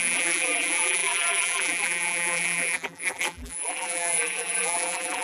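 Power drill with a 3.5 mm bit running as it bores pilot holes through a plastic grille. There are two runs with a short stop and a few clicks a little past halfway. The motor's whine sags and picks up again as the bit loads.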